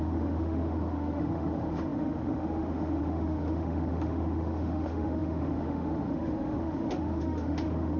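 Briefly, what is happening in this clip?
Steady in-flight cabin noise of a Boeing 737-800: a constant rush of engine and airflow noise over a low hum, with a few faint clicks now and then.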